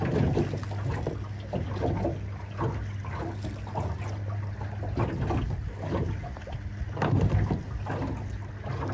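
Water lapping and slapping against a small boat's hull, over a steady low hum. Irregular knocks come through, the loudest about seven seconds in.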